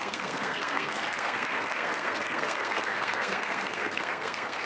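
Audience applauding: many hands clapping together, starting abruptly and dying away near the end.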